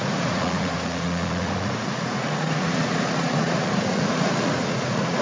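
Land Rover Defender's engine pulling under load as the 4x4 ploughs through a deep water-filled mud rut, with its tyres churning and throwing muddy water. The engine hum rises slightly about half a second in, then holds steady under a continuous rush of splashing.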